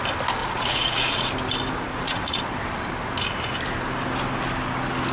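Small clicks and rattles of a car's rear door handle and armrest fittings being worked by a small child's hands, with one sharp click about half a second in, over a steady low hum.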